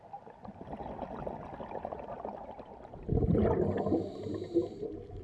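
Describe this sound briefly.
Scuba diver breathing through a regulator underwater.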